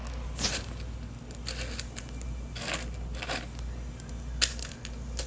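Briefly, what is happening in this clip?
Dry cat kibble rattling and clicking into ceramic bowls, with clinks as the bowls are handled.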